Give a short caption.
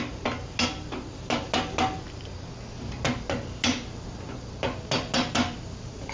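Metal tools and clamp handles clinking and clanking in short groups of quick, sharp strikes while an engine block is being clamped down on a cylinder boring bar machine, over a low steady hum.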